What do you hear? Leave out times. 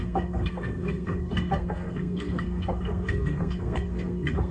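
Front-loading LG washing machine running with a steady hum, and irregular light clicks and taps throughout, with a couple of louder knocks.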